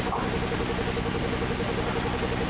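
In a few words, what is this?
machine hum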